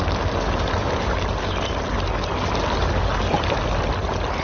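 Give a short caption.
Chicken cooking in a large stainless steel pot, a steady sizzling and bubbling.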